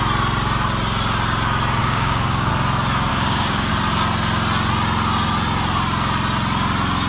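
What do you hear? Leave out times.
Small gasoline engine of a pressure washer running steadily under load.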